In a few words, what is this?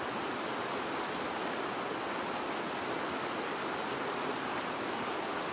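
river rapids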